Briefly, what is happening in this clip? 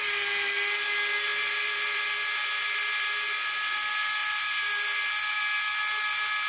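Tamiya electric hand drill's small motor whining steadily as its 2.0 mm bit drills a porthole through a plastic model ship hull.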